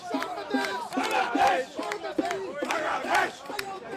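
A group of cricket supporters chanting together in short, rhythmic shouts, about two or three a second, with drum beats among them.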